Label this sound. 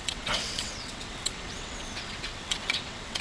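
keyboard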